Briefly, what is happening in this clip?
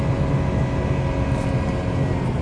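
BMW E46's M54 straight-six engine heard from inside the cabin, held at high revs under load.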